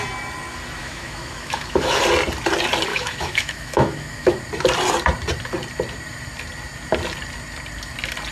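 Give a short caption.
Wooden spatula stirring liquid in a stainless steel pot: swishing and sloshing, with repeated sharp taps and knocks of the spatula against the pot's side.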